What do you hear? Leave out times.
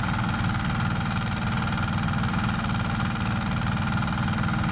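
Single-cylinder diesel engine of a Yanmar walking tractor running steadily under load while its rotary tiller churns dry soil.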